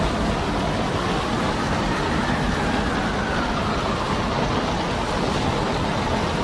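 Steady, loud rumbling roar of storm wind and heavy sea heard aboard a ship, with wind buffeting the microphone.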